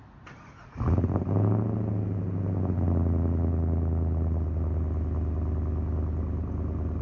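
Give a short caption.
Cold start of a Chevrolet Suburban's swapped 6.0 L LQ4 V8, exhaling through a single 3-inch exhaust with a Borla Pro XS muffler and high-flow cat.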